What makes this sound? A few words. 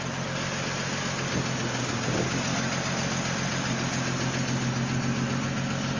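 car engine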